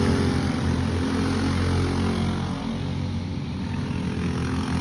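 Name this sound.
go-kart engine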